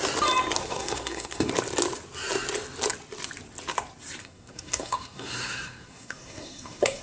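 Spatula stirring thick sauce in a metal saucepan, scraping and tapping against the pan in a run of short clicks.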